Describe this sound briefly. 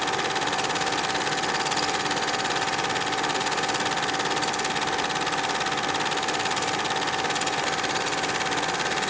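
Steady mechanical whirr with a constant hum: the running sound of a film projector. It does not change at all between the title card and the footage.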